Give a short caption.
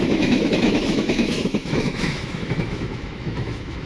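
Pakistan Railways GE U20 diesel-electric locomotive hauling the Tezgam Express through at full speed, sounding one long multi-note horn blast.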